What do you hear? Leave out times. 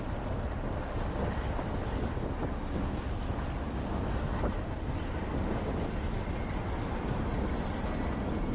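Tour boat under way, its engine running with a steady low drone, with wind buffeting the microphone.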